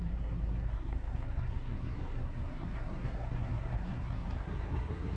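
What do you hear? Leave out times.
Steady low rumble of bus engines running close by, with general traffic noise.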